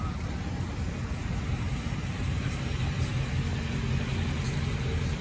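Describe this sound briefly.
Ford Mustang GT's 5.0 V8 idling with a steady low rumble.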